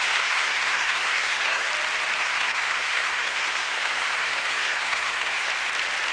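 Large theatre audience applauding, a dense, steady clapping that holds at one level throughout.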